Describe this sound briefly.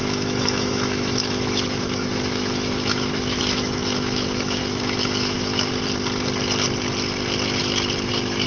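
Aquarium air pump humming steadily, with the fizz of air bubbling through a sponge filter.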